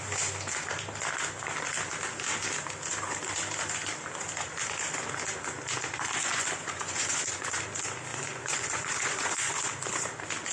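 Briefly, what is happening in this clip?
Packaging being handled: crinkling plastic with many irregular clicks and taps.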